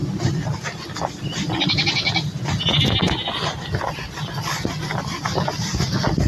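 Sheep bleating faintly, twice: a quick wavering call about one and a half seconds in and another a second later.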